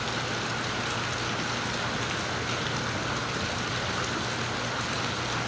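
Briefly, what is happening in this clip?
Steady rain falling on the marina's water and docks: an even, unbroken hiss. A low steady hum runs underneath. It is picked up by a phone's built-in microphone.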